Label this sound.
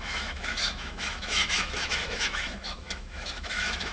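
sandpaper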